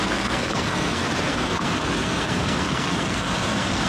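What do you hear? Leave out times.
Steady rushing wash of fountain water and road traffic.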